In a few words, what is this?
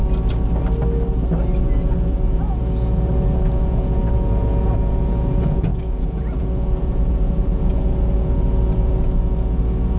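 excavator engine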